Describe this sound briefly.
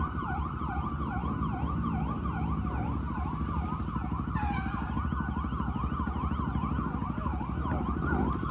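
Police car siren wailing in slow rising and falling sweeps that grow louder.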